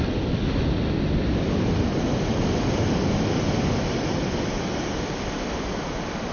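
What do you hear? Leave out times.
Surf breaking and washing up the beach, with wind on the microphone, swelling and fading and broken by two abrupt cuts.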